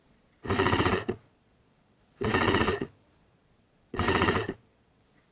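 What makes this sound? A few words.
airsoft gun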